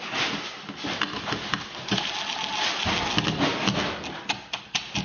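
Cordless impact driver running in short bursts, with rapid clicking as it drives a mounting screw into a cut-in electrical box, trying to draw the box's tab tight against the back of the drywall.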